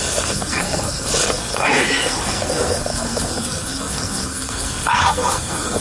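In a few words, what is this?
insects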